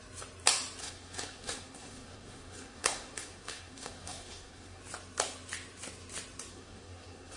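Tarot deck being shuffled by hand: a run of irregular card slaps and flicks, three of them louder than the rest, over a low steady hum.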